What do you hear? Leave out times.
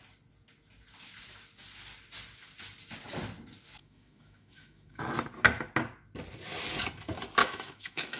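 Plastic bags and packaging rustling and crinkling in short bursts, with pauses between, as groceries are unpacked.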